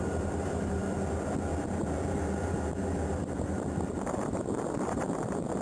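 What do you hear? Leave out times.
Diesel locomotives rumbling alongside, mixed with wind and road noise from a moving car.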